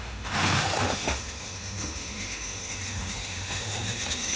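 Toy train and its plastic track: a short clatter with a couple of sharp clicks about a second in, then a steady mechanical whir.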